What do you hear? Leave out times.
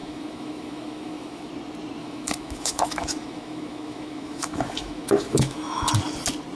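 Hard plastic trading-card cases being handled: scattered light clicks and taps.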